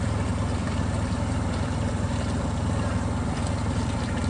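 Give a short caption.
Boat's engine running steadily under way, a constant low drone, with the hiss of water along the hull and wake.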